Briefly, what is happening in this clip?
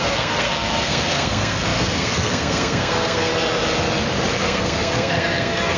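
A pack of two-stroke racing scooters, Lambrettas and Vespas, running round the circuit, many engines whining together with pitches rising and falling as they come through the corner.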